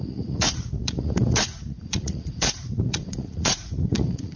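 Suppressed 5.56 rifle with a 14.5-inch barrel firing XM193 55-grain rounds: five shots, about one a second, with fainter sharp cracks between them.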